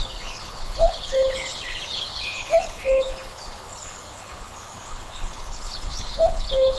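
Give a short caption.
Garden birdsong.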